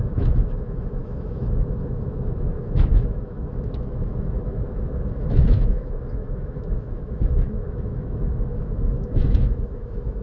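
Steady low road rumble inside a moving car's cabin, with a faint steady hum and a few brief thumps over it.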